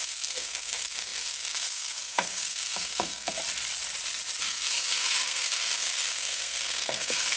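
Oil and browned meat drippings sizzling in a hot square nonstick pan while a wooden spatula scrapes and stirs the fond off the bottom.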